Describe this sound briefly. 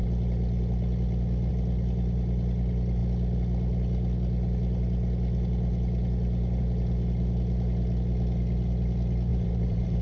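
Piper Chieftain's piston engine and propeller running steadily at low power while the twin taxis, with no change in pitch or level.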